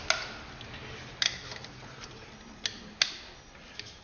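Ratchet with a socket extension working a spark plug out of the 2.0 turbo engine's cylinder head: a handful of sharp metallic clicks at uneven intervals.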